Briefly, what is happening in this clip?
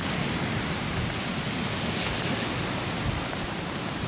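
Ocean surf washing onto the shore.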